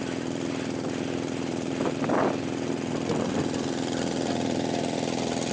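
Engine of a wooden river boat under way, running at a steady pitch, with water rushing and splashing along the hull.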